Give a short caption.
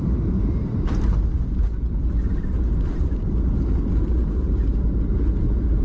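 Cabin noise inside a Boeing 737-800 landing: a steady low rumble of engines and airflow as the airliner comes in on final, touches down and rolls out along the runway.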